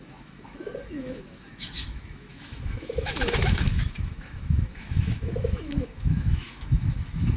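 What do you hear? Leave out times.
Domestic pigeons cooing several times.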